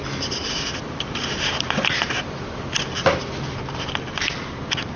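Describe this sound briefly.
A kitten batting and pouncing on a cardboard paper towel tube: irregular light knocks, taps and scuffs, about a dozen spread unevenly.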